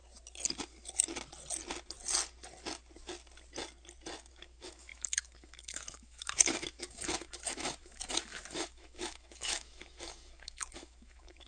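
Potato chips being bitten and chewed: a run of irregular, crisp crunches.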